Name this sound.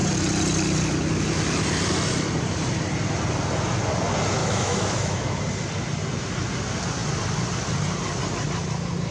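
traffic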